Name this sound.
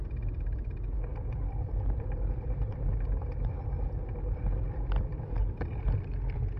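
goat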